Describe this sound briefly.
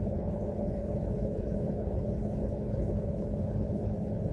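Industrial machinery at a casting plant running with a steady engine-like roar: a low rumble with several steady humming tones on top, which the resident takes for the sound of failing equipment.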